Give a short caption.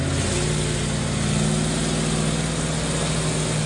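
Engine of a ZIL-135 eight-wheeled Soviet military truck running under load off-road, its pitch rising and falling with the throttle.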